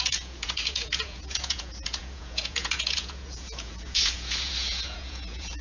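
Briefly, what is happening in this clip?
Computer keyboard typing: quick runs of keystrokes with short pauses between them.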